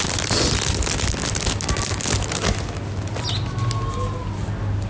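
Rustling and clicking of a phone being handled close to its microphone, densest in the first two or three seconds. After that, quiet room tone with a steady low hum and a couple of faint short chirps.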